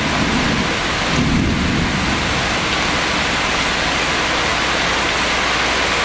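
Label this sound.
thunderstorm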